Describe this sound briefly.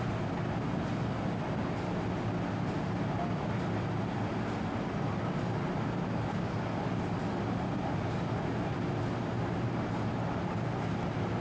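Steady ambient noise of an underground metro station platform: an even hum and rush of machinery with no train arriving or departing.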